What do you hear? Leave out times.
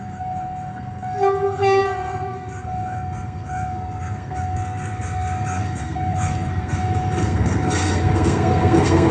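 State Railway of Thailand diesel locomotive and passenger coaches rolling slowly past. A horn-like tone sounds first.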